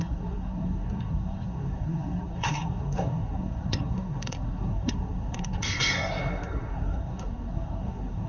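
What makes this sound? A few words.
spoon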